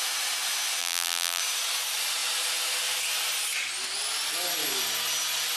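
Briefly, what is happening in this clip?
A few knocks and handling clatter.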